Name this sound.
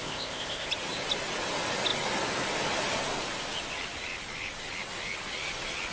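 ocean waves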